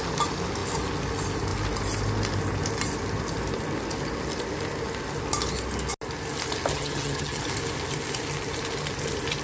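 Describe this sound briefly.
Thai basil omelette with minced pork frying in hot oil in a nonstick pan: a steady sizzle with scattered small pops. There are occasional light taps and scrapes of a spatula and fork against the pan.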